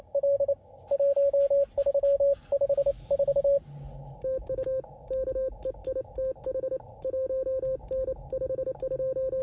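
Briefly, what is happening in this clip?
Morse code contest signals received on an Elecraft K2 HF transceiver on the 20 m band: a single pitched tone keyed rapidly on and off in dots and dashes over a low hiss of band noise, with brief pauses between transmissions.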